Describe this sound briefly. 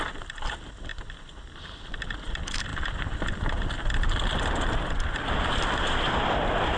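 Mountain bike running fast downhill on a gravel track: tyres crunching and the bike rattling with frequent small clicks and knocks, under wind rumbling on the microphone.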